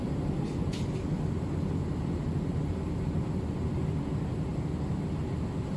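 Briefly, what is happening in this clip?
A steady low rumble of background noise that does not change.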